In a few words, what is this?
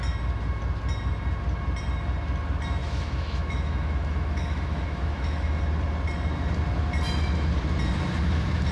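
freight train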